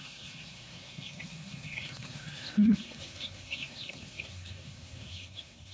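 Young chickens peeping, many short faint high chirps scattered throughout, with one brief louder low-pitched sound about two and a half seconds in.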